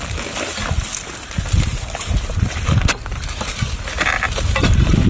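Dry grass, roots and twigs rustling and crackling as they are pulled and broken away from dry, cracked ground by hand, with one sharp click about two and a half seconds in.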